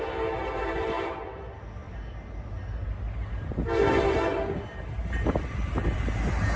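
Air horn of Norfolk Southern 1069, an EMD SD70ACe diesel locomotive, sounding as the freight train approaches and passes: a long blast that ends about a second in, a short blast about three and a half seconds in, and another blast starting near the end. Between the blasts the locomotive's engine and wheels rumble, louder as it comes close.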